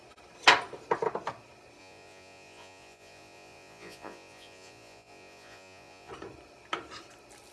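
Pre-made tortellini tipped from a bowl into a pot of boiling water: a loud splash about a second in with a quick flurry of smaller splashes right after, then a few light knocks.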